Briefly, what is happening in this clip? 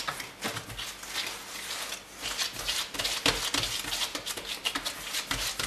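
Yeast dough being kneaded by gloved hands on a floured worktop.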